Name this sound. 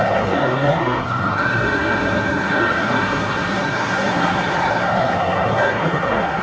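siren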